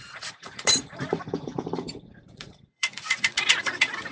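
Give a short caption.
Irregular metal clicks, knocks and scraping from hand work on a truck's wheel hub and brake drum.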